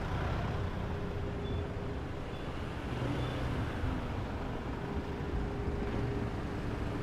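Street traffic: cars running along a town street, a steady low rumble without a break.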